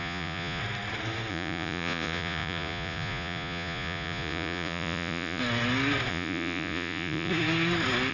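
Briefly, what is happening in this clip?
A vehicle engine at speed on an ice track, revving up in short climbs, shifting and easing off several times.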